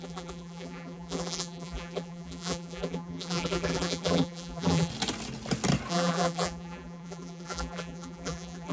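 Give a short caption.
A cardboard shipping box being handled and opened by hand: scattered scrapes and clicks.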